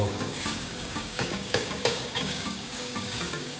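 Squid and petai beans sizzling in a metal wok while a metal spatula stirs and scrapes them around, with a few sharp clinks of the spatula on the wok about one and a half seconds in.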